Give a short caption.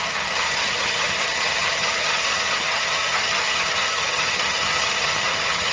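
Film projector running: a steady mechanical whirr with a fast, fine clatter from its film-advance mechanism.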